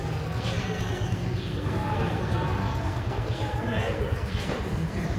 Fourni, Griechenland - Dorfplatz
Am Abend auf dem Dorfplatz. Die Insel ist Autofrei.
Mai 2003
Fourni, Greece, 9 May, ~16:00